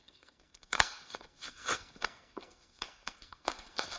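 Rustling and clicking from a paper-and-plastic package of Stitch Witchery fusible tape being handled and unwrapped, with a louder sharp rustle about a second in.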